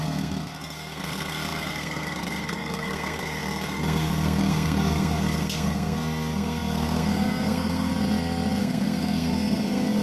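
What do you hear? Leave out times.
Backpack brush cutter engine running, driving a nylon-line trimmer head.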